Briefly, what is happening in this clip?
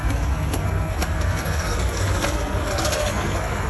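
Steady low vehicle rumble with a few faint light clicks, as a bolt at the top of a truck's dash panel is worked by hand.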